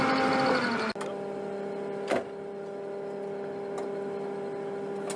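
A steady low mechanical hum, like a running motor, with a couple of faint clicks. A shorter wavering tone fades out in the first second.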